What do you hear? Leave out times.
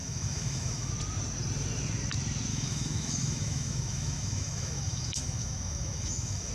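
Steady high-pitched insect drone with a few faint chirps over a low rumble.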